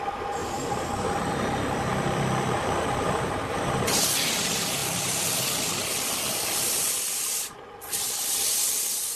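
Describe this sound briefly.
Electric wood lathe running with a steady hum.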